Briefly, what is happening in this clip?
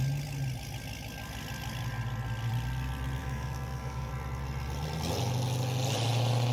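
Dodge Charger's V8 idling with a brief rev.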